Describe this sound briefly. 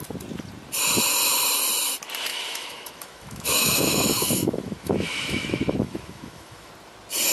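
Breathing through a full-face gas mask.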